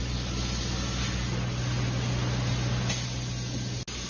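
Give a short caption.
Spray foam gun hissing steadily as closed-cell polyurethane foam is sprayed onto sheet-metal ceiling and walls, over a steady low hum.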